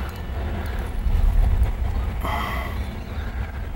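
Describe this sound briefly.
A steady low outdoor rumble with faint water sounds while a fish is played on the line.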